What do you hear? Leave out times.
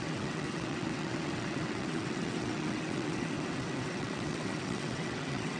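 A heavy engine running steadily, a constant hum with a few steady tones, typical of the diesel generators and pumps dewatering flooded buildings. Beneath it lies an even hiss that fits water gushing from a discharge hose onto the street.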